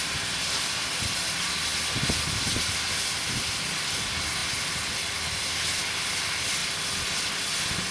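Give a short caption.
Steady hiss of steam escaping from standing QJ-class steam locomotives, with a few faint low knocks.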